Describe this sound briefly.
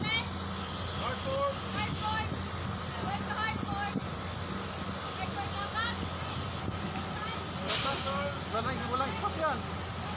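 Ferry's engines running with a steady low drone while the ship comes in to dock.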